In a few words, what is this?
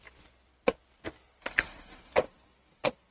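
tapping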